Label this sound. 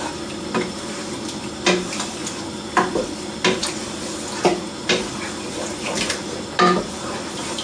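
stirring spoon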